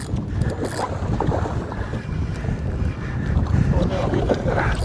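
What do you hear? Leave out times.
Fishing reel working against a hooked redfish.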